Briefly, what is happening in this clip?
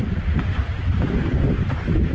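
Wind buffeting the microphone: a steady low rumble and rush that rises and falls slightly in gusts.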